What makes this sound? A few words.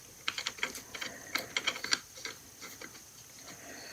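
metal parts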